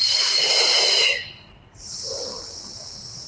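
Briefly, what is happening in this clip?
A woman breathing audibly through a clip-on microphone during a paced breathing exercise.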